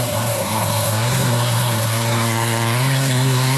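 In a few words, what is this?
chainsaw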